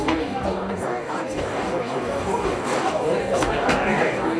The sounds of lunch time at Donatellis